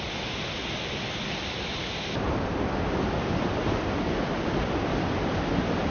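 Mountain creek rushing over boulders and small cascades: a steady rush of whitewater. About two seconds in it abruptly becomes louder and deeper, as from closer to the falls.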